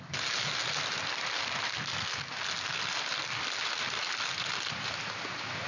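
Heavy rain pattering steadily, a dense hiss of many small drop hits that starts abruptly just after the beginning.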